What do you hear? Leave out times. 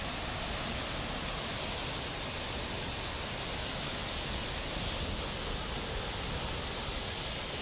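River water pouring through the gated openings of a weir-cum-causeway and churning white below it: a steady, even rushing that does not let up.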